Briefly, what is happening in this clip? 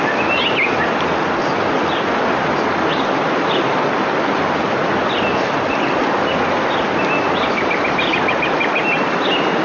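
Steady rush of a waterfall, with songbirds chirping and calling over it now and then, including a quick trill later on: a recorded waterfall-and-birdsong relaxation ambience.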